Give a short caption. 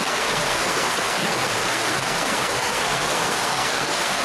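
A small creek's water running in an even, unbroken rush.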